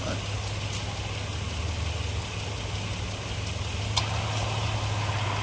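Car engine idling steadily, with a single sharp click about four seconds in.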